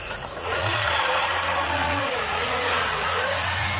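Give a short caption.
Gasoline chainsaw cutting up wooden pallets.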